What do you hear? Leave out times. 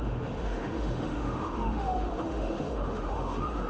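Emergency vehicle siren wailing.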